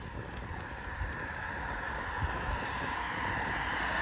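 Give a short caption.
A vehicle passing by.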